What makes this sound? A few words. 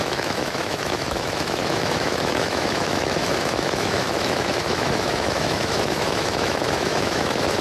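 rain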